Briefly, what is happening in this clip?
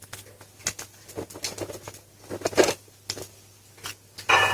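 A six-week-old kitten crunching dry kibble from a stainless steel bowl. The chewing comes as irregular small crunches and clicks, with a few louder ones.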